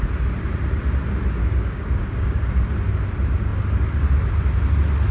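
Steady hum of road traffic in the distance, with an uneven low rumble underneath.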